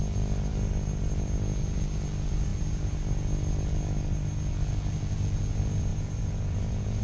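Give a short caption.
Steady electrical hum and buzz on the soundtrack: a low drone of many even tones that does not change, with a faint high whistle tone above it.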